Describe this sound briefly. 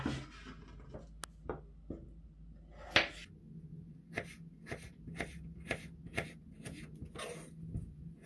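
Kitchen knife slicing radishes into half-rings on a wooden cutting board, each stroke a short tap of the blade through the radish onto the board.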